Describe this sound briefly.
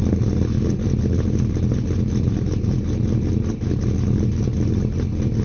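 2018 GMC 1500's 6.2-litre V8 cold-starting through a full aluminum exhaust.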